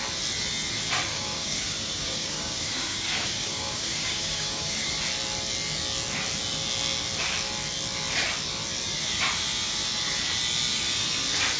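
Electric pet grooming clippers running steadily, shaving through a Lhasa Apso's coat. There are brief scratchy strokes every second or two as the blade passes through the hair.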